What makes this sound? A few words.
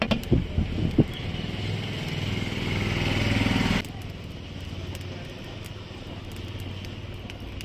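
motor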